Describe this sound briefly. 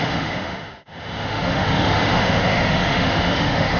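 Steady, loud machine noise.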